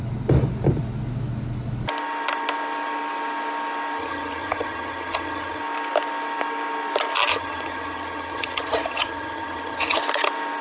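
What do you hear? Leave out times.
Scattered clicks and taps over a steady hum of several tones that shifts in pitch a few times.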